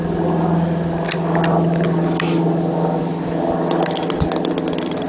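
Yo-yo tricks such as walking the dog: two sharp clicks about a second and a half and two seconds in, then a quick run of ticks about three and a half seconds in, over a steady low hum.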